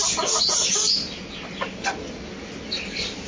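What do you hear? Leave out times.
Young roosters clucking and calling.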